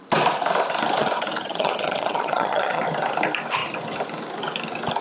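Hand-cranked chrome pasta machine turning, its gears rattling steadily as a sheet of egg-pasta dough feeds through the rollers; it starts a moment in.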